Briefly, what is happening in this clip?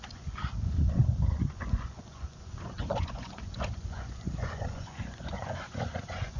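Three bully-breed dogs wrestling and tugging on a rope toy: dog vocal noises mixed with irregular short scuffling sounds.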